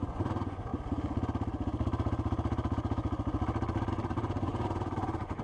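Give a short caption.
Yamaha TT-R230 dirt bike's air-cooled single-cylinder four-stroke engine running under light throttle while riding over dirt and grass.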